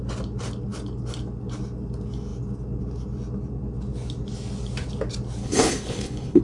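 Screwdriver tightening the screws of a scooter's aluminium deck plate: a run of faint clicks and scrapes of the tool in the screw heads, with a louder brief clatter about five and a half seconds in, over a steady low hum.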